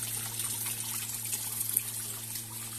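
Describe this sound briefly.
Small decorative cascade fountain running, water trickling and falling steadily, with a steady low hum under it.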